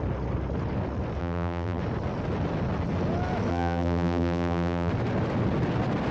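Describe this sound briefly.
Wind rushing over the microphone on a towed trailer, with the diesel pickup's engine and road noise underneath.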